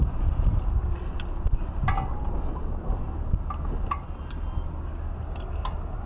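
Steady low rumble of wind on the microphone, with scattered short metallic clinks from the climber's carabiners and harness hardware.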